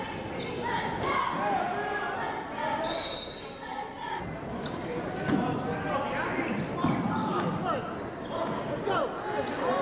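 Live high school basketball game in a gymnasium: the ball bouncing on the hardwood, short sneaker squeaks, and spectators' and players' voices and shouts, all echoing in the large hall.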